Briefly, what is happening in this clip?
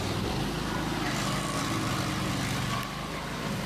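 Stump grinder's engine running steadily, a low drone.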